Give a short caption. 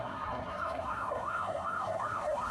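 Ambulance siren in a fast yelp.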